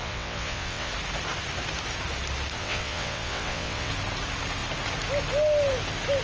Wood Piegon and rain at the Esseres
Binaural recording with Zoom H6
Lavacquerie, France, 20 August 2015